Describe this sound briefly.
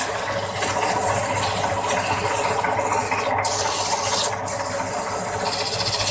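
Motor-driven wood lathe running with a steady hum while a hand-held tool rubs against the spinning wooden spindle, a hiss that breaks off briefly many times as the tool is lifted.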